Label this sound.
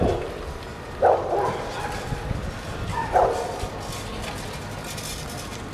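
animal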